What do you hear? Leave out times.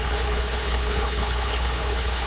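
Kohler 24RCL propane standby generator running steadily, its water-cooled GM four-cylinder engine held at a constant 1800 RPM: an even, low engine hum with no change in pitch.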